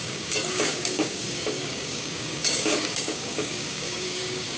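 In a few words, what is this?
stirring pan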